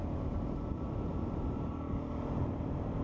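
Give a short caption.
Motorbike engine running steadily at an even pitch under a dense, noisy rush of sound.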